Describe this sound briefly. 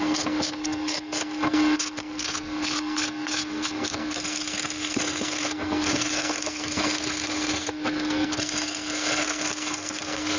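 Stick (arc) welding: the electrode's arc crackles and sputters over a steady hum.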